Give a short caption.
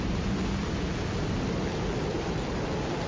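Loud, steady rush of fast-flowing floodwater, an unbroken roar with no let-up.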